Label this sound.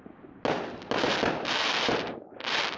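firework cake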